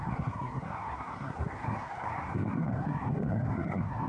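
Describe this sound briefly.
A pack of Penn-Marydel foxhounds in full cry, many hounds baying together in an overlapping chorus.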